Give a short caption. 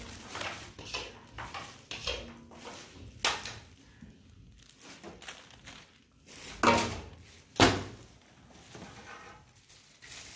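Plastic bags rustling and crinkling as halwa tins are handled and set down on a steel worktable, with several sharp knocks.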